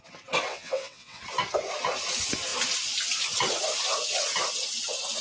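A few light clinks and knocks, then a steady hiss that starts about one and a half seconds in.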